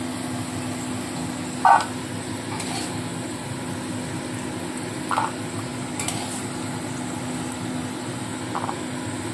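Metal spatula scraping and clinking against a steel kadai and bowl while fried cashews and almonds are lifted out of the oil, over a steady low sizzle and hum. A handful of short clinks, the loudest about one and a half seconds in; the sound drops out briefly near the end.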